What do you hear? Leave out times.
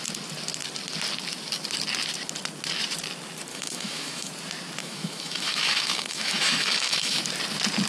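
Small wood campfire that has burned low, crackling with irregular sharp snaps and pops.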